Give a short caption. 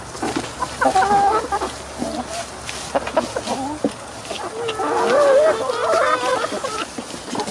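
Backyard chickens clucking steadily while they feed, with scattered sharp taps among the calls.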